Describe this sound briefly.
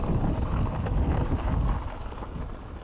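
Polygon Siskiu T7 full-suspension mountain bike riding down a dirt and gravel trail.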